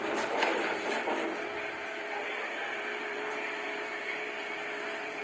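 Consul top-load washing machine spinning its basket during a suspension test. It runs with a steady mechanical hum, and a steady whine comes in about one and a half seconds in.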